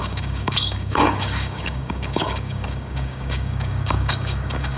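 Tennis balls being struck and bouncing on a hard court: a handful of sharp pops, the loudest a little over a second in, over a low steady hum.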